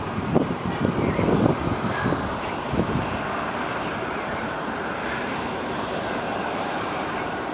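Twin-engine jet airliner's engines at takeoff power during the takeoff roll on a wet runway, a steady roar with a faint high whine. The first three seconds also carry uneven gusty bumps of noise.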